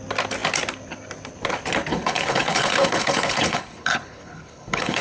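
Black domestic sewing machine stitching through cloth: a rapid clatter of needle strokes. It comes in two runs, the first starting about one and a half seconds in, with a pause of about a second before the second.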